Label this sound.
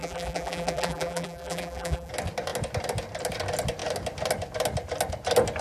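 trailer jack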